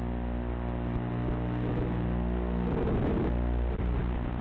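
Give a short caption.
FPV quadcopter's motors.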